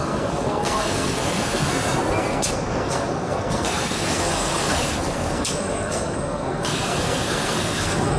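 Car assembly-line machinery noise: a steady mechanical din with bursts of air hissing that switch on and off several times, and a few sharp clicks.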